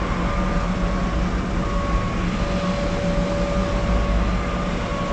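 Steady machinery drone: a constant rushing noise with a low hum and faint held whining tones.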